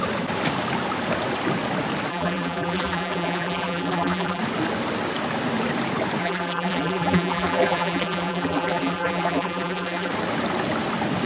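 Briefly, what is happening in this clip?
Steady rush of a forest stream.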